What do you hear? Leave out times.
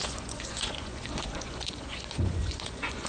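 Cat chewing and crunching on a pigeon carcass: irregular soft clicks and crunches as it bites through flesh, feathers and small bones.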